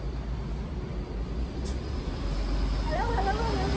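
City bus engine running with a steady low rumble that grows stronger about halfway through, with women's voices over it.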